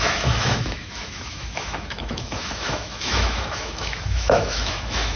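Soft eating sounds as a man slurps up a forkful of spicy instant noodles and chews. There is one sharp click about four and a half seconds in.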